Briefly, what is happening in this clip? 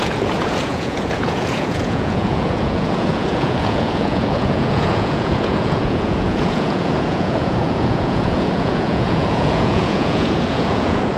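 Ocean surf washing in and churning as white water around rocks close by, a steady loud rushing, with wind buffeting the microphone.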